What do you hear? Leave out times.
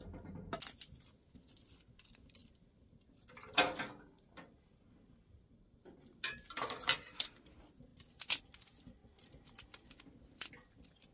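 Intermittent metal clinks, knocks and clatter as a large aluminium water-heating urn and a small metal cup are handled, in scattered single clicks with a few longer bouts of clattering.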